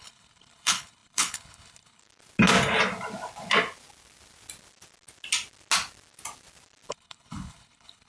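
K'nex plastic pieces clicking as connectors are snapped onto the frame: a series of short, sharp clicks at irregular intervals, with a longer rattle of loose pieces a little over two seconds in.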